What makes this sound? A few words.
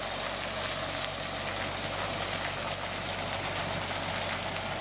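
truck engine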